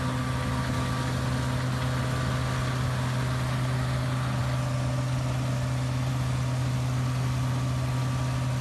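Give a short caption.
Massey Ferguson 385's four-cylinder diesel engine and the PTO-driven wheat straw chopper it powers, running steadily together as straw is chopped and blown into the trailer. A loud, even drone with a strong low hum.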